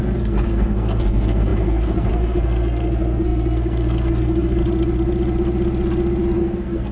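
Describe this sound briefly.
Goggomobil's small two-stroke twin engine running as the car drives along.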